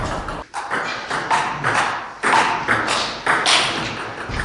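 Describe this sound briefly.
Table tennis rallies: the ball clicking back and forth off the paddles and the table in quick, irregular strikes, with a couple of short breaks between points.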